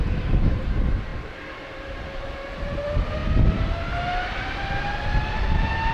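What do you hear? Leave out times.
Airbus A320neo's Pratt & Whitney PW1127G geared turbofan engines spooling up for take-off.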